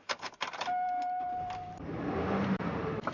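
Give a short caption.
Keys jangling and clicking in a pickup truck's steering-column ignition.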